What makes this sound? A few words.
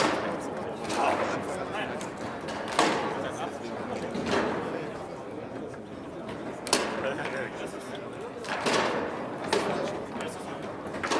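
foosball table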